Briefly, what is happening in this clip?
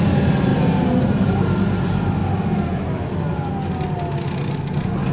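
MAN Lion's City city bus heard from inside the passenger cabin while driving: steady engine running with a whine that rises and falls in pitch as the bus gathers and loses speed.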